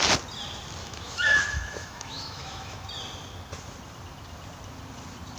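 Hunting beagle yelping a few short times while working a rabbit's scent trail, after a brief rustle of brush at the start.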